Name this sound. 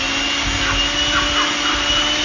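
hand mixer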